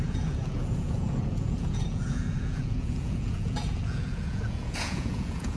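Steady low rumble inside a car's cabin as it drives slowly on a wet road: engine and tyre noise. A short hiss comes about four and a half seconds in.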